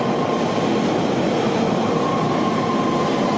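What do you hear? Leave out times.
London Underground 1992 Stock Central line train pulling out of the platform.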